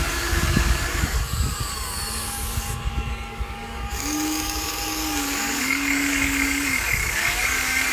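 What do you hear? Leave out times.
Electric motors of a Huina remote-controlled toy excavator whining as the boom, arm and bucket move.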